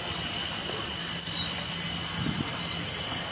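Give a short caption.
Crested goshawk calling.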